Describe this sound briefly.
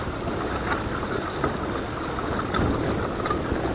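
Kayak moving across a choppy lake: water lapping and splashing steadily against the plastic hull, with scattered light knocks and ticks.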